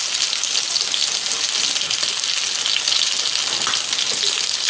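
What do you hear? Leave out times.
Chicken breasts frying in oil in a skillet: a steady sizzle, with a few light clicks scattered through it.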